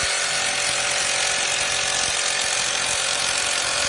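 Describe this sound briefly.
Bosch jigsaw with a bi-metal blade running and cutting through a thin sheet: a loud, steady buzzing rasp with a constant whine.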